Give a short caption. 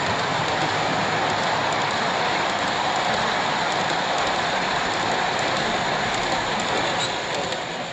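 Model train with a diesel locomotive and passenger cars rolling past on its track.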